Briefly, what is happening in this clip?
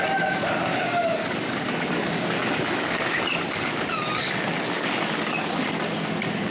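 A flock of domestic pigeons flying, their wings flapping and clapping in many short claps, over steady city background noise.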